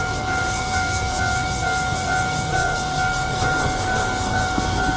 Xipu Rd., Guanshan Township - In the railway level crossing
In the railway level crossing, Cicadas sound, Traffic Sound, Train traveling through, Very hot weather
Zoom H2n MS+ XY